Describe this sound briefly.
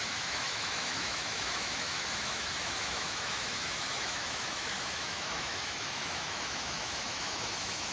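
Small waterfall pouring down a rock face into a pool: a steady, even rush of falling water.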